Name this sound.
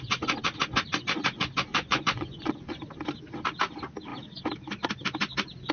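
socket wrench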